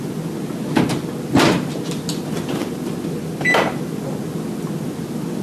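Baking tray sliding onto a metal oven rack with a couple of clicks about half a second in, then the oven door shutting with a single knock, the loudest sound. A second clack with a brief beep follows near three and a half seconds in.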